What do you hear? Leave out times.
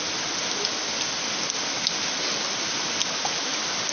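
Steady rain falling, with the patter of individual drops.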